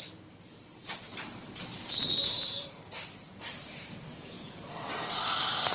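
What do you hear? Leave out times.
Two loud, high-pitched calls from a caged parrot: a short whistle that drops in pitch.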